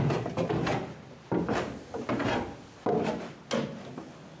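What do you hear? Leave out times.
Footsteps going down wooden stairs and onto wooden floorboards.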